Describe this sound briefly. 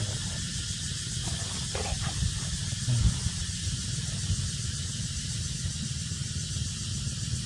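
A passing motor vehicle's engine.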